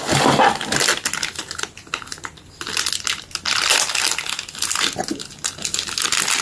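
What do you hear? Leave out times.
Clear plastic packaging bag crinkling and rustling in hands as a small accessory is taken out of a cardboard box: a run of irregular crackles.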